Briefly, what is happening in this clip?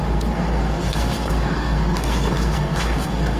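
A few faint light taps and rustles of sheets of card paper being handled, over a steady low hum.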